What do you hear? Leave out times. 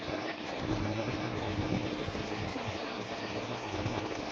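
Fast-flowing river water rushing steadily.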